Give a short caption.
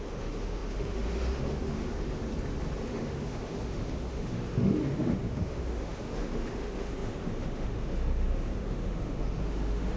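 Floodwater rushing and sloshing against the sides of a car, heard from inside the cabin as a steady low rumble.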